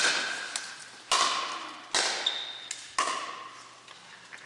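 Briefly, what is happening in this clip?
Pickleball rally.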